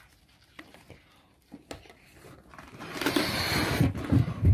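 Rustling and rubbing noise with a few soft clicks, faint at first and louder from about two and a half seconds in, with some dull low bumps near the end.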